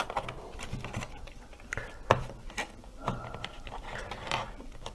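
Scattered light clicks and taps of hands fitting wooden model-glider fuselage parts together on a workbench.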